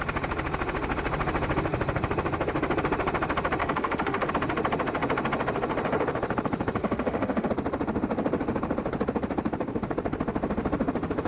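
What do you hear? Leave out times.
Light two-blade helicopter running with its rotor turning at speed, a steady fast blade chop over engine noise. In the later part it lifts off the pad and passes overhead.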